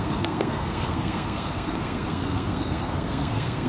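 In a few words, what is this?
bird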